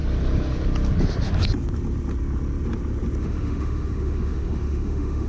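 Aprilia Storm scooter's engine running steadily under the rider on a rough, wet dirt road, with a couple of sharp knocks about one and a half seconds in.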